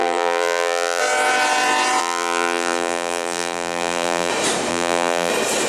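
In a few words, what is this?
train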